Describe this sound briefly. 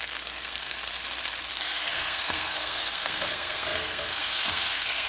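Fish cakes, onion and green onion sizzling in a hot wok in a chili-flake and honey sauce while being stirred with a wooden spatula.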